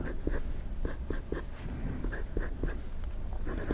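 A MaJohn T5 fountain pen's #6 steel calligraphy nib scratching on lined notebook paper in a quick run of short, faint strokes.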